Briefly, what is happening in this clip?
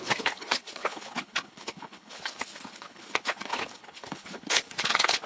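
Kitchen knife chopping carrots on a wooden cutting board: runs of quick, sharp knocks with short pauses between them.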